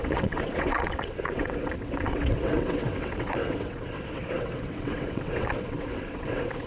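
Mountain bike rolling over sandstone slickrock: a steady rush of tyre and wind noise with a string of sharp knocks and rattles from the bike over bumps, the loudest a little under a second in.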